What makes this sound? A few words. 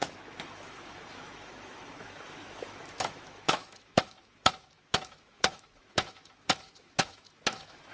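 chopping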